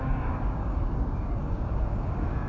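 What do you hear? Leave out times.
Steady outdoor noise in open country, with birds chirping now and then.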